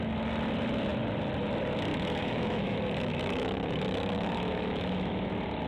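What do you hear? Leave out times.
Several racing riding lawn mowers' small engines running hard around a dirt track. The overlapping engine notes rise and fall as the mowers accelerate, corner and pass.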